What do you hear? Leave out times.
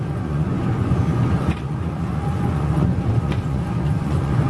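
Steady low drone of a coach's engine and tyres on a wet road, heard from inside the bus cabin.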